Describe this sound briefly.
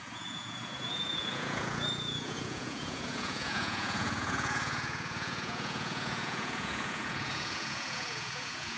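Road traffic passing close by.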